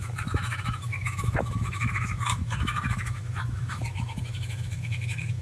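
Manual toothbrush scrubbing teeth: many quick bristle strokes in a close, wet scrubbing, over a steady low hum.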